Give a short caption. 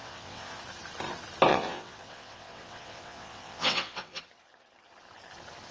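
Ground beef in ketchup sauce simmering in a pot with a steady bubbling hiss, stirred with a wooden spoon.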